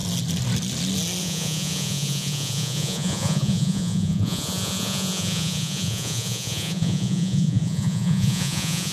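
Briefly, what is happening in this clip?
Several demolition derby cars' engines running and revving at once, the pitch rising and falling as the drivers gun them.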